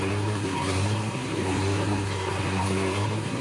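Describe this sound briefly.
JCB 3DX Xtra backhoe loader's diesel engine running steadily as the machine digs.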